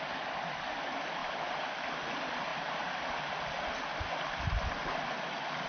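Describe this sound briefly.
Steady, even rush of creek water.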